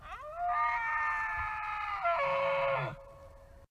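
A single long animal call with a clear pitch. It glides up, holds steady for about two seconds, steps down in pitch, and falls away about three seconds in.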